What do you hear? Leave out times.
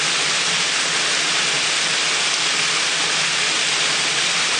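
Water rushing and splashing steadily, an even hiss that never pauses or changes.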